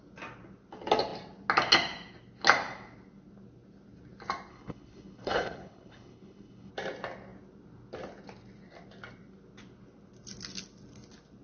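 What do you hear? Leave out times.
Dry, papery garlic skins crackling and tearing as cloves are peeled by hand, in short scattered bursts.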